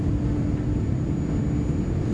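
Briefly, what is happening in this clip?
Steady engine and airflow noise inside the cabin of an Airbus A380 with Rolls-Royce Trent 900 engines, climbing after takeoff. A steady hum runs through the low rushing noise.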